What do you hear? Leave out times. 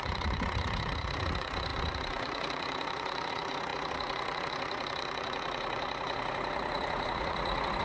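Volvo D12 inline-six turbo diesel in a 2000 semi truck idling steadily while it warms up after a cold start.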